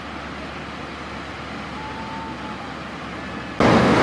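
Steady wash of breaking ocean surf, faint at first and then much louder from about three and a half seconds in.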